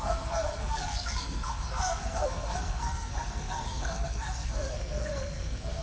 Sound effects > Animals
Chó Con Quậy 2 - Baby Dog 2
Baby dog complain. Record use iPhone 7 Plus smart phone 2025.11.02 06:44
baby, dog, pero, small